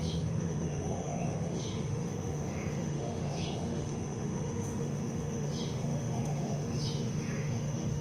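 A faint, steady, high insect trill runs throughout. Over it, a small bird gives about six short falling chirps, roughly one every one and a half seconds.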